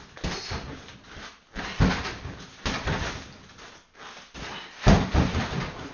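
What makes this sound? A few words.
punching bag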